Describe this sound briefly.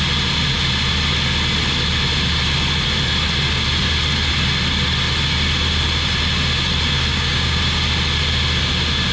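Engine and propeller of a SportCruiser light aircraft running steadily in flight: a loud, even drone with a strong low hum and a stack of steady higher tones, unchanging throughout.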